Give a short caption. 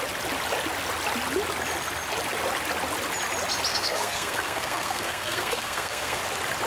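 Shallow river running over rocks: a steady, even rush of flowing water. A few short, high chirps sound now and then above it.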